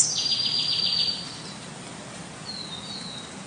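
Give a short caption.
Birds chirping.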